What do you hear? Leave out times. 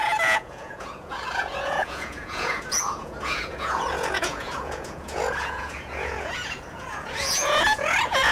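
Amazon parrots calling and chattering, with several quick runs of rapidly repeated clucking notes among other squawks and calls.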